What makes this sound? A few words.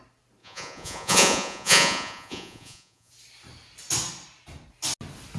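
handling noise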